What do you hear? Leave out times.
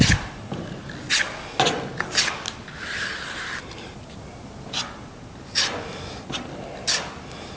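Plastic spreader scraping and slapping body filler across a car's steel roof: a run of short, irregular strokes, each a brief scrape or tap.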